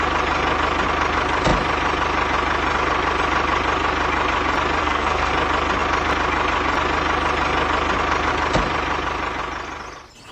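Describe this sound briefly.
A few short sharp knocks and clicks over faint bird chirps.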